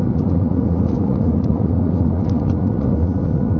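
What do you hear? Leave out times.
Steady cabin noise of an Airbus A320-232 on final approach with flaps extended: the drone of its IAE V2500 engines under a loud rush of air, with a faint steady hum throughout.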